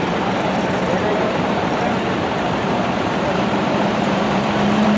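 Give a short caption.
Diesel engine of a large Fendt tractor running at low speed as it drives slowly past at close range.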